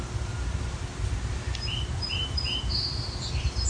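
A bird calling faintly in a garden: three short, evenly spaced chirps about two seconds in, then a brief higher trill, over a low steady outdoor rumble.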